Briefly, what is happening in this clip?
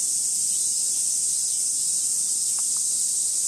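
A chorus of cicadas making a steady, high, unbroken hiss. A few faint, brief squeaks come through now and then.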